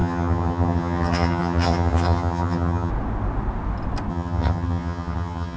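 A few light, scattered metallic clicks and ticks from a spanner working the bleed nipple on a motorcycle front brake caliper while the brake is being bled, over a steady low background hum.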